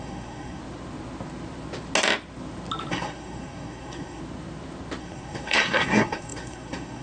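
Small hard objects clinking and clattering as they are handled: one sharp clack about two seconds in, then a short clattery rattle a little past the middle, over quiet room tone.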